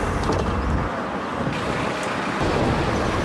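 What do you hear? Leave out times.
A small pickup truck driving, heard from its open cargo bed: a steady engine and road noise, heaviest at the low end.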